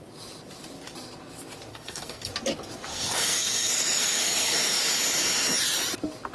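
A heat gun blowing hot air for about three seconds: its fan spins up into a steady rush of air with a high whine, then winds down when it is switched off. A few small clicks of handling come just before.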